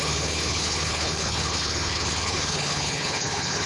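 Small petrol engine of a long-tail boat motor running steadily, driving the boat along.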